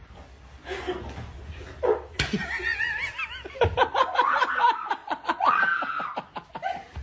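A sharp smack about two and a half seconds in, then people laughing in quick repeated bursts through the rest.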